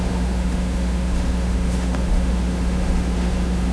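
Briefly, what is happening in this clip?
Steady low hum with a faint hiss, the room's constant background noise; nothing else stands out.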